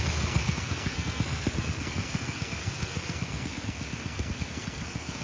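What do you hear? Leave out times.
Fireworks cakes firing rapid volleys of comets: a dense stream of launch pops over a hissing rush.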